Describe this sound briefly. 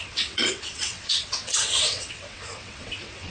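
Mealtime eating sounds: chopsticks and spoons tapping against ceramic bowls, with slurping and chewing of seafood stew noodles and squid.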